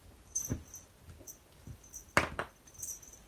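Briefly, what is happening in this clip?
A kitten playing on a wooden floor: scattered thumps and scuffs as its paws land and bat at rope toys.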